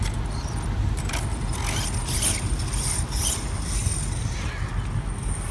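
Redcat radio-controlled monster truck driving across grass: a steady low rumble with short scraping bursts.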